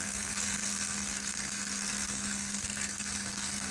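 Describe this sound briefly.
Arc welding on steel roll-cage mounts: the crackling sizzle of the arc in two long runs.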